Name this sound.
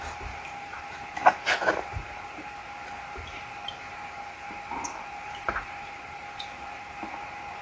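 gold pan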